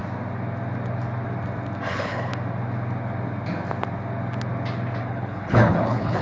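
A steady low mechanical hum, like a running motor, that stops about five and a half seconds in, where a louder noisy scuffle with a knock takes over.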